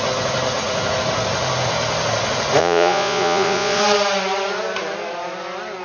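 Two drag-racing motorcycles revving at the start line, then launching about two and a half seconds in. The engine pitch leaps up and then holds nearly steady as they pull away, fading toward the end.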